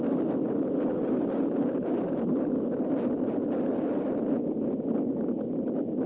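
Steady wind rush over the microphone of a Suzuki Raider R150 riding at cruising speed, mixed with its engine and road noise.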